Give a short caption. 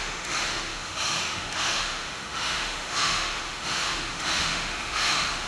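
Narrow-gauge NA class 2-6-2T steam locomotive 14A working toward the listener.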